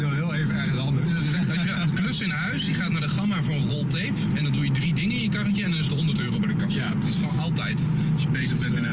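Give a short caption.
Volvo C30 T5's turbocharged five-cylinder petrol engine idling steadily, heard from behind at the exhaust.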